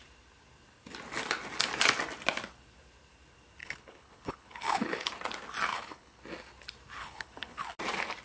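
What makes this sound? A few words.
snack bag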